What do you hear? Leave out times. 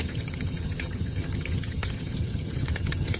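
Brush-pile fire of dry branches burning: constant crackling and popping, with a few louder pops standing out, over a steady low rumble.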